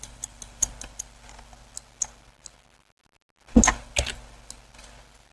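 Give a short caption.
Computer mouse clicks and keyboard keystrokes, faint and scattered.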